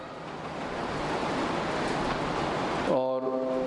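Steady rushing background noise with no rhythm or pitch, filling a pause in a man's speech over a microphone. His voice comes back about three seconds in, on a drawn-out syllable.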